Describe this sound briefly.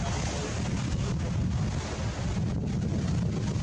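Wind buffeting the microphone with a steady low rumble, over the continuous rush of open-sea waves.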